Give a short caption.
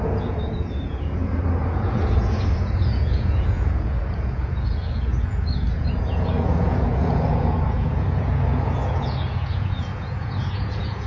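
Small birds chirping and twittering over a steady low rumble.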